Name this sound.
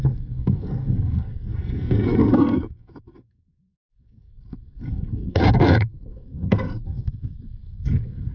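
underwater water noise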